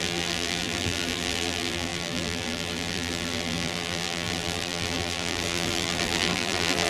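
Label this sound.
rain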